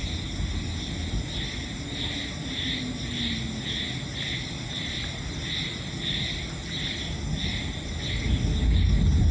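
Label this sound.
insects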